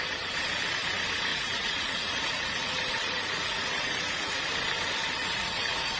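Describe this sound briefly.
Band sawmill running steadily as its blade cuts through a teak log: an even mechanical noise with a steady high whine.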